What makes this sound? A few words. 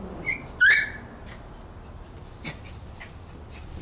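dog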